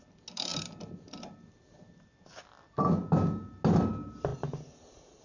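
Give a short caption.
Floor jack being pumped, clicking and clunking with each stroke as it lifts the car.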